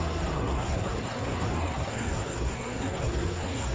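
Insects trilling outdoors in a faint, steady, high-pitched drone that never breaks, over low background noise.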